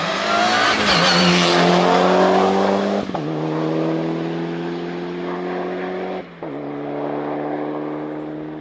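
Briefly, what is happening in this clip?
Two hillclimb race cars accelerating hard one after the other. First a Mitsubishi Lancer Evolution IX rally car pulls up through the gears.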